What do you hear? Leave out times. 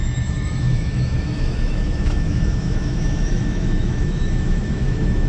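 Helicopter turbine engine starting up, heard from inside the cockpit.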